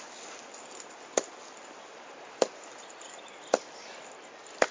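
Four sharp knocks about a second apart as a freshly landed salmon lying in the landing net is struck on the head to kill it.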